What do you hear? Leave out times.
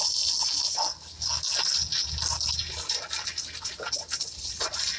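Garden hose spray nozzle hissing as the water jet plays over plastic chairs and wet pavement, coming and going as the spray is moved.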